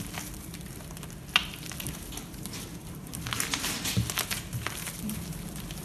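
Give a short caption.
Thick slime being kneaded and stretched by hand as shaving cream is worked into it: faint sticky clicks and crackles.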